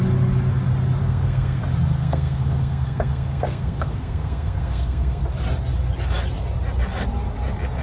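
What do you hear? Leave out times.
Steady low hum of a battery-powered electric fuel pump running, pumping diesel from the truck's tank into fuel filters.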